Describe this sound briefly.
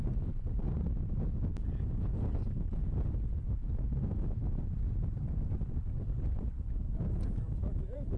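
Wind buffeting the microphone over open water: a loud, steady low rumble.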